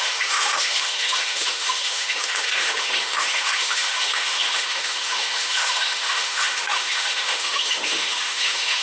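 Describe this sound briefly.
Hands working a dry, crumbly mixture in a metal bowl: soft rustling with many small clicks and scrapes, and now and then a louder clatter, over a steady hiss.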